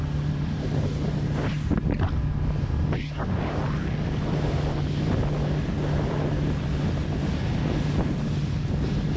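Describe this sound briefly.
Small fishing boat's engine running at a steady pitch under heavy wind noise on the microphone, with the rush of rough sea around the hull.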